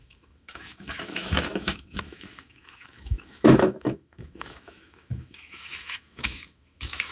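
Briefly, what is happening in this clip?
Chewing a Starburst fruit chew, with mouth sounds up close, mixed with the crinkle of the Starburst foil pack being handled. Scattered irregular small noises.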